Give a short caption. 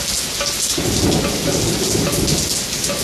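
Steady rain falling.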